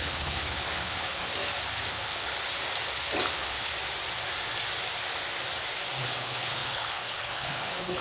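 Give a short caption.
Wheat-flour biscuit dough deep-frying in hot oil: a steady sizzle with small crackles.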